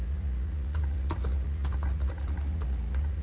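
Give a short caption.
Typing on a computer keyboard: irregular, unhurried keystroke clicks, over a steady low hum.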